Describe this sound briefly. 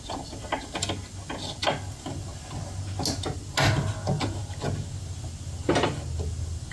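Scattered small metallic clicks and taps of a replacement belt pulley and its fastener being handled and threaded on by hand under a John Deere LA135 lawn tractor.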